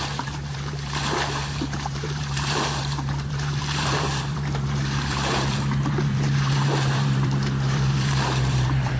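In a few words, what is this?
water splashing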